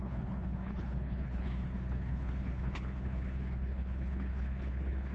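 Delivery van's engine and road noise heard from inside the cab while driving: a steady low drone, with one brief click about two and a half seconds in.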